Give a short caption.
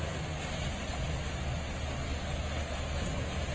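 Truck engine running steadily under a broad hiss.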